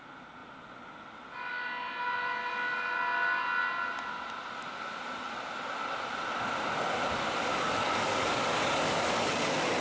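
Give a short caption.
Trains at a station.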